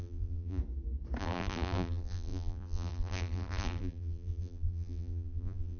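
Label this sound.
plastic packaging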